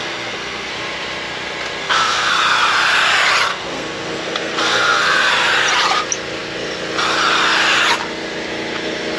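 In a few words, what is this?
steamer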